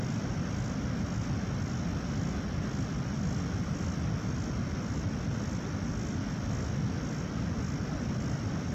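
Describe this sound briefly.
Steady rush of water from a waterfall, a constant deep noise that does not change.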